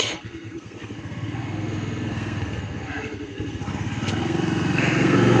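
A motor scooter's small engine running close by, growing steadily louder over the last few seconds. There are two short knocks at the very start.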